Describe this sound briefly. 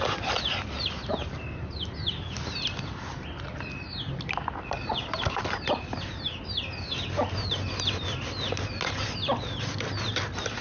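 A large kitchen knife chopping through a fish onto a wooden block.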